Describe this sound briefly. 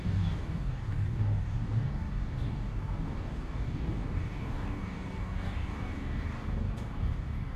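Steady city street traffic: the engines of auto-rickshaws, minibuses and cars running and passing on the road.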